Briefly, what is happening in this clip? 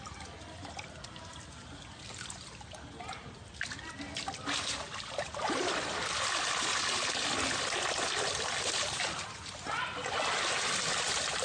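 Water pouring and splashing off a wet fishing net hauled up out of a shallow stream. It starts with small splashes as hands work in the water.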